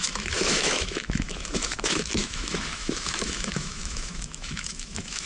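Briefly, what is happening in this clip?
Dry leaf litter and grass rustling and crackling in irregular bouts, with scattered small clicks and scrapes, as gloved hands and a knife dig mushrooms out of the forest floor.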